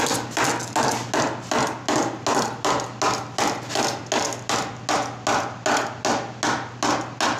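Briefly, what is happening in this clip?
Hand hammer striking a hot 18-gauge brass disc held over a steel ball stake, raising it into a dome. A few lighter taps come first.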